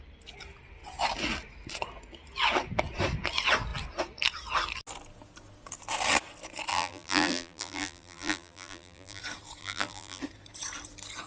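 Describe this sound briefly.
Thick freezer frost crunching as it is scraped and broken off in chunks: a dense run of irregular crunches.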